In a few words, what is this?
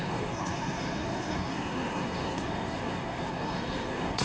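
axe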